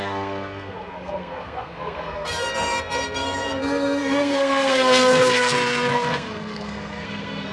Castle Donington, UK - British Motorcycle Grand Prix 2003 ... moto grand prix ...
Race ... part two ... Starkeys ... Donington Park ... 990cc four strokes and 500cc two strokes ... race plus associated noise ... air horns ... planes flying into East Midlands airport ...
Derby, UK, 13 July 2003, 14:30